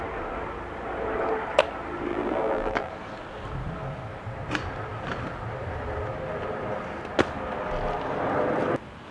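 Inline skate wheels rolling on rough pavement, with several sharp clacks of the skates striking the ground or an obstacle, and wind buffeting the microphone. The rolling stops abruptly near the end.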